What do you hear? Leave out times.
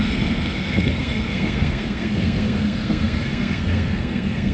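Steady low rumble of the Lynton and Lynmouth Cliff Railway's water-balanced funicular car running along its track.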